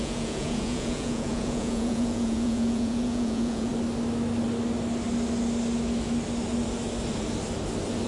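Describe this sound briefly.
SATAjet X5500 gravity-feed spray gun hissing with compressed air as it sprays 2K clear coat in passes. Under it is a steady droning hum, and the hiss swells and eases as the gun is triggered.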